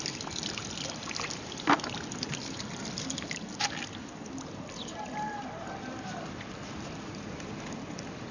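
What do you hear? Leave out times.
Water trickling and dripping off a raised square lift net into muddy water.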